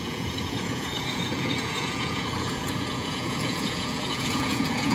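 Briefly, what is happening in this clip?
Kubota DC-105X rice combine harvester running as it cuts and threshes, a steady engine and machinery drone that grows louder as the machine approaches.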